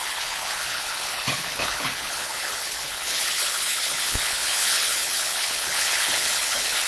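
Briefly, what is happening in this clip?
Onion, garlic, tomato and chicken pieces sizzling in a hot stainless wok, stirred with a spatula that knocks against the pan now and then.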